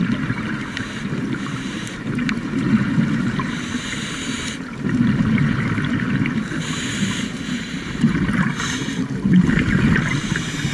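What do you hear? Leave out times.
Muffled underwater sound picked up through a camera's waterproof housing.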